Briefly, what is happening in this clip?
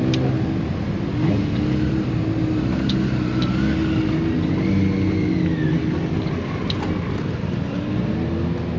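Several motorcycle engines idling and revving as riders pull away one after another, the pitch of each rising and falling as it accelerates off.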